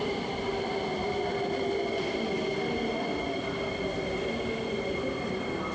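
MRT train passing through the station, its electric traction drive giving a steady high whine over running noise, with a lower motor tone that slowly falls in pitch.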